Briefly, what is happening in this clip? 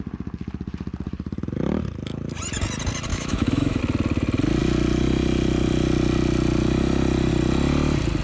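Husqvarna 450 supermoto's single-cylinder four-stroke engine under way on loose dirt, revs rising and falling repeatedly.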